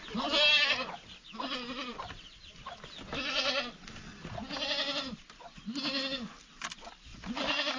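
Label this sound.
goat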